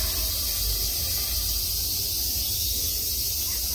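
Steady, high-pitched chorus of insects buzzing in woodland, with wind rumbling on the microphone underneath.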